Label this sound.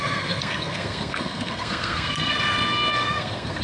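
distant call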